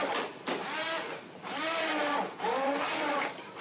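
Hand-held immersion blender puréeing a pot of potato-thickened soup, its motor whine rising and falling in pitch as the blades meet the chunks. A couple of sharp clicks come about half a second in.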